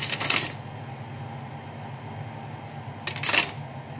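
Knife slicing through a cucumber held in the hand: two short crisp cuts about three seconds apart, over a steady low hum.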